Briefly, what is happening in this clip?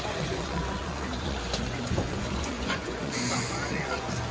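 Boat engine running low and steady.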